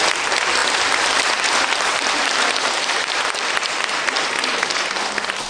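Audience applauding in a hall: dense clapping that dies away about five and a half seconds in.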